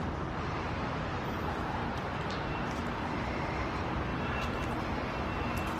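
Steady outdoor background rumble with a few faint ticks.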